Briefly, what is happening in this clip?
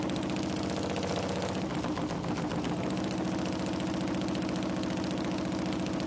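Harley-Davidson Shovelhead V-twin engine of a chopper running on the road at a steady cruising speed, heard from the rider's seat.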